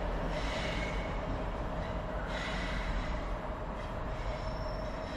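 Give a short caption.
Train locomotive approaching slowly: a steady rumble with a faint steady hum and no sudden noises.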